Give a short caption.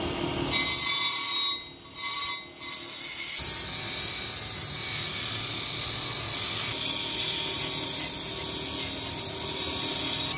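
A small steel knife blade ground against a bench grinder's abrasive wheel, shaping the blade: a steady high grinding hiss.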